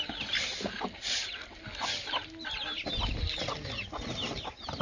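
Chickens clucking and calling, with many short, high calls one after another and a few sharp knocks in the first second and a half.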